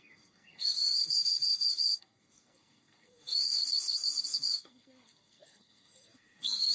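A whistle blown in three long, warbling blasts of just over a second each, a couple of seconds apart. The last one is still sounding at the end.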